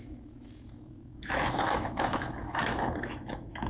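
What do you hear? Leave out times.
Kitchen handling noise while cooking: a few sharp clicks.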